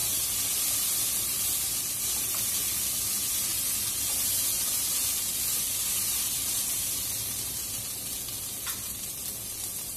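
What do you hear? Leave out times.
Beef and onion sizzling in a hot nonstick frying pan.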